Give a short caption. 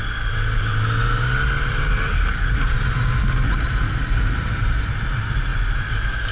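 Yamaha three-cylinder motorcycle engine running while the bike is ridden, its pitch rising and falling a few times with the throttle.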